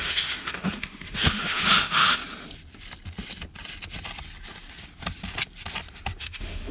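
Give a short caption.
Handling noise: irregular scraping, rustling and plastic clicks of hands working a cabin air filter and its plastic housing under the dashboard.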